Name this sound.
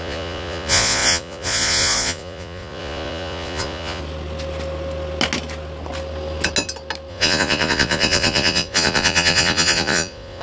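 arc welding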